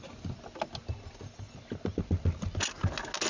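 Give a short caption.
Anchor chain rattling as it drops into a chain locker, in several loud spells broken by short stops, with a steady hum under the loud spells.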